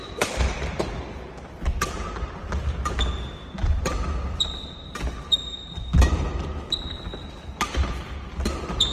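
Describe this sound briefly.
Badminton rally.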